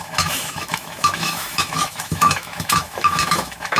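Metal spoon stirring a thick mixture in a metal cooking pot on a wood fire. It scrapes and clinks against the pot's side about two to three times a second, each clink ringing briefly.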